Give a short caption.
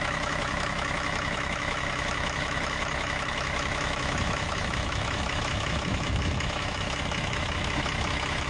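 1991 Chevy Kodiak dump truck engine idling steadily.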